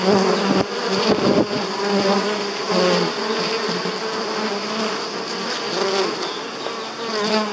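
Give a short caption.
Honeybees buzzing as they fly in and out of the hive entrance: many overlapping hums that rise and fall in pitch as single bees pass close by. A steady high-pitched tone runs underneath.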